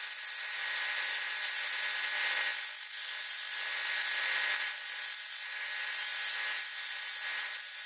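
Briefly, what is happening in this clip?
A hand-held turning tool cutting a spinning wooden blank on a lathe: a steady scraping hiss of shavings coming off, broken by short gaps where the tool eases off, over a faint steady whine from the lathe.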